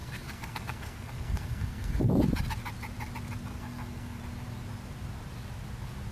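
A dog barks once, short and loud, about two seconds in, over runs of quick high ticking or chirping sounds.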